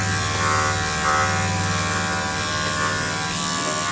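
Electric dog-grooming clippers running with a steady buzzing hum as they are drawn through a dog's thick coat.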